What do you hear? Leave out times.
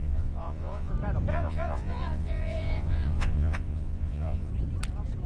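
Steady wind rumble on the microphone.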